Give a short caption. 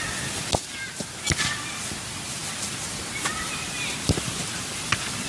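A football being kicked on grass.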